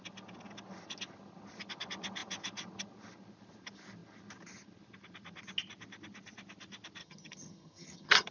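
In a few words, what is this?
pen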